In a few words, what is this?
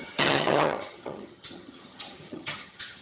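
door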